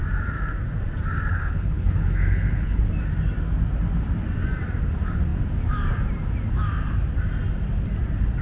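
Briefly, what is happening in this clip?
Jungle crows (large-billed crows) cawing over and over in runs: the parent birds' alarm calls at a predator eating their fledgling. A steady low rumble runs underneath.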